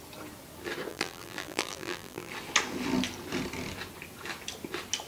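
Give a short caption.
A man chewing a mouthful of shredded cabbage with sauce, close to the microphone.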